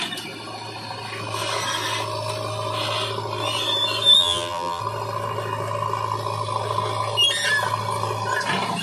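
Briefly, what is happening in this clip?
Diesel engines of a JCB 3DX backhoe loader and a Sonalika tractor running steadily, with rasping and scraping as the backhoe bucket digs and dumps soil into the tractor trailer.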